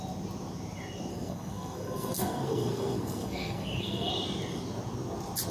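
Low steady outdoor background noise with a few faint, short high chirps. Two sharp clicks stand out, about two seconds in and again near the end.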